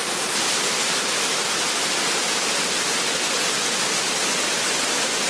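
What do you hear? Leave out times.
Inglis Falls, a waterfall on the Sydenham River, pouring in heavy spring meltwater flow: a steady, unbroken rush of falling water.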